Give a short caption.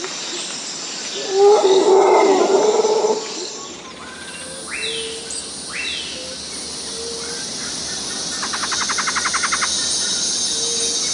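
Bush ambience: several birds chirping and trilling over a steady high insect drone.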